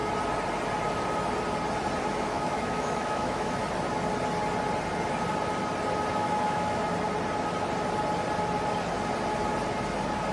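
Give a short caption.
Wood pellet production line running: the pellet mill and its conveyors make a loud, steady mechanical din, with constant whining tones held throughout.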